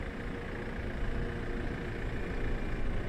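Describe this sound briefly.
Diesel engine of a JCB 536-70 telehandler idling steadily.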